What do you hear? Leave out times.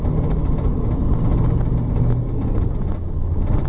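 Steady low rumble of a Scania K410 double-decker coach on the move, heard from on board: its rear-mounted six-cylinder diesel engine running at cruise under road and tyre noise.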